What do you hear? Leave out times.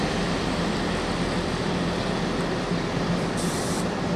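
Class 158 diesel multiple unit running at low speed, its diesel engine running steadily.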